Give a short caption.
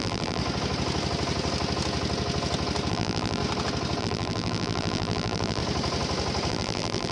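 Engine driving a hydraulic log splitter, running steadily with a fast, even beat while logs are pushed through and split.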